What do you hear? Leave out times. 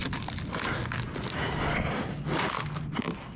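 Rotted wood fascia being pried and picked apart with hand tools: irregular cracking, crunching and scraping of soft, water-rotted wood.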